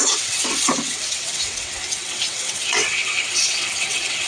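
Metal spatula stirring and scraping a spiced onion-tomato masala frying in a kadai, with a faint sizzle of oil under it. A loud scrape comes right at the start, a couple of lighter strokes follow about a second in, and one sharp stroke comes just before three seconds.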